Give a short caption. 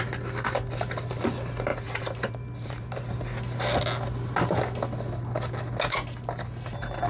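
Cardboard product packaging handled and opened: scattered taps, scrapes and clicks of cardboard.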